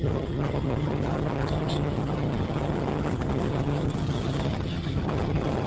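Wind buffeting the microphone on a moving motorcycle, with the motorcycle's engine and road noise as a steady rumble underneath.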